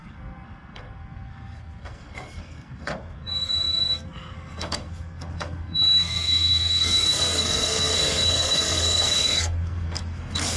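Cordless drill driving a screw through a hidden gutter hanger into an aluminum gutter. A short spin about three and a half seconds in, then a longer steady run with a high whine lasting about three and a half seconds that stops abruptly, followed by a few clicks and knocks.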